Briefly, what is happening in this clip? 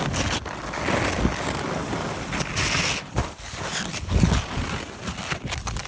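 Wind rushing over the microphone of a skier going fast downhill, with skis on packed snow.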